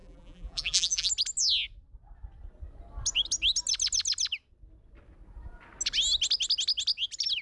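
European goldfinch singing: three bursts of quick, high twittering notes, each lasting a second or more, with short pauses between them.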